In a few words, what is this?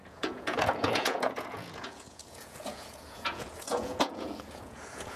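folding steps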